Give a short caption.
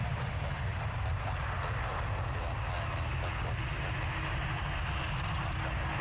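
Airbus A330 twin jet engines at high thrust on its takeoff roll down a wet runway, a continuous loud jet roar.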